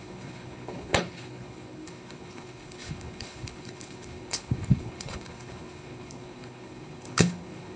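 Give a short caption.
Small scattered clicks and taps of a screwdriver and fingers on a laptop's plastic and metal underside as the battery screws are undone and the battery is lifted out.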